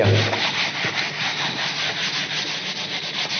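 Whiteboard duster rubbing across a whiteboard, wiping off marker writing: a steady scratchy rubbing, with a short tick near the end.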